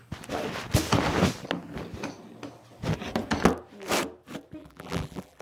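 Irregular rubbing, scraping and knocking from something being handled right against the phone's microphone.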